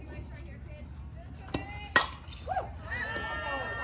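A softball bat hits a pitched ball with one sharp crack about halfway through, just after a fainter knock. Spectators start shouting and cheering right after the hit.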